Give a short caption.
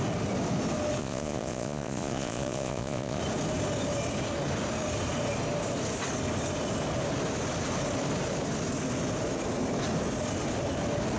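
Freight train of autorack cars rolling past at close range: a steady, unbroken rumble of steel wheels on rail, with a steady mid-pitched tone running through it.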